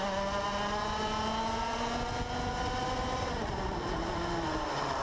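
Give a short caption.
Yamaha KT100 two-stroke kart engines running flat out in a race, heard from a camera mounted on one kart.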